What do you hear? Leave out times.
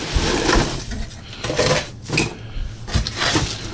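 Cardboard boxes and parts packaging being handled.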